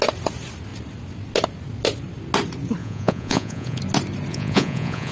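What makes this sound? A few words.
machete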